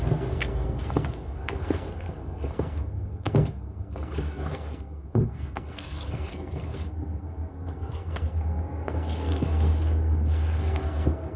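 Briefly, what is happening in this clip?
Wire whisk stirring chopped nuts into thick cake batter in a mixing bowl: soft scraping and small clicks of the whisk against the bowl.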